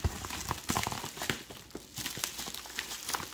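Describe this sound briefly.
A padded paper mailer envelope being torn open and crumpled by hand.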